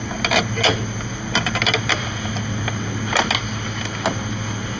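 Recoil starter assembly being set over the engine shroud's mounting studs and shifted about: a scattered series of sharp clicks and knocks, over a steady low hum.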